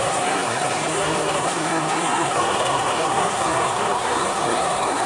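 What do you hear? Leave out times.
Boeing 737 airliner jet engines running.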